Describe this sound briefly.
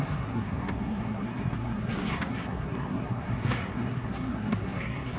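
Mercedes-Benz Citaro C2 city bus running with a steady low engine hum.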